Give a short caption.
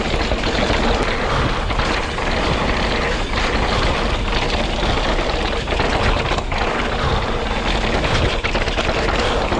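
Wind buffeting a mountain-bike camera's microphone over the roll of knobby tyres on dirt and sandstone, with frequent knocks and rattles from a Scott Ransom full-suspension mountain bike riding down a rough trail.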